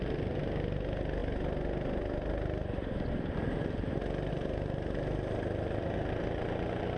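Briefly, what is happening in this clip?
Go-kart engine heard from on board.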